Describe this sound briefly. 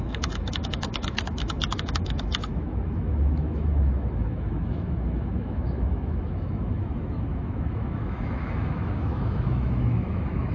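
City street traffic.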